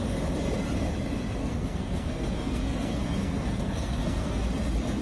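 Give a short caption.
Freight train cars rolling past close by: a steady, loud rumble of steel wheels on rail, with repeated clacks as the wheels cross rail joints.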